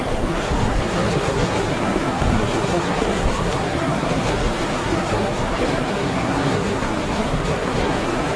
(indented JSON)
{
  "title": "Lithuania, Uzpaliai, turbine at hydro power plant - turbine at hydro power plant",
  "date": "2012-03-29 16:15:00",
  "description": "turbine and falling water at the hydro power plant dam",
  "latitude": "55.65",
  "longitude": "25.58",
  "altitude": "89",
  "timezone": "Europe/Vilnius"
}